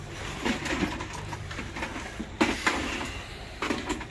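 A tent camp being dismantled: scattered knocks and clacks over a steady low rumble.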